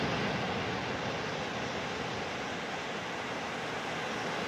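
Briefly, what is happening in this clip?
Ocean surf on a beach.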